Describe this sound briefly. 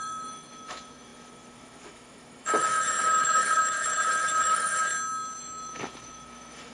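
A telephone ringing, five rings in all.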